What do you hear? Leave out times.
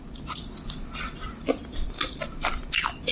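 Close-miked biting and chewing of a mint chocolate donut: a steady run of soft, wet mouth sounds and many sharp clicks.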